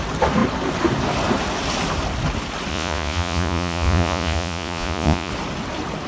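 Wind buffeting a phone's microphone over the wash of the sea along a rocky shore, an uneven rushing noise heaviest in the low end, with a light knock about four and a half seconds in.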